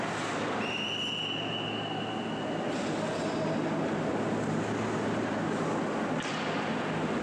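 Ice hockey referee's whistle blown once, a steady high tone held about two seconds, stopping play after the goalie covers the puck. It sounds over the constant noisy hiss of the rink, and a sharp clack comes near the end.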